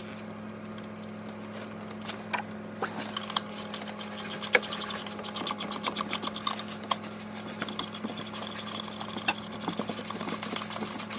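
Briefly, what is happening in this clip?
Scattered knocks and clicks of metal parts being handled in the engine bay.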